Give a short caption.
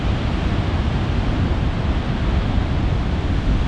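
Giant ocean waves breaking, a steady deep rushing of surf and churning whitewater.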